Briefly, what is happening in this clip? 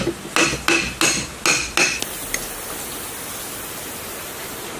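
Claw hammer tapping the metal end cover of a small generator's housing to seat it.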